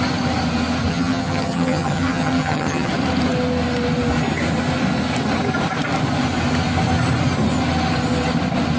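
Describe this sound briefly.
A steady motor drone whose held pitches shift and break off now and then.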